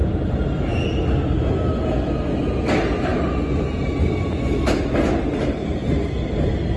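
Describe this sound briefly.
New York City subway F train with Siemens propulsion pulling into an underground station: a loud steady rumble of the cars and wheels on the track.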